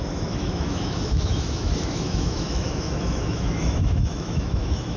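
Steady background noise picked up by a phone microphone: a high hiss with a low rumble and a few dull low thumps, about a second in and again around four seconds in.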